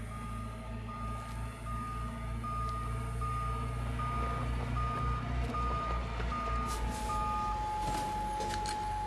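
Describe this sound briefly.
Large truck's engine rumbling and growing louder.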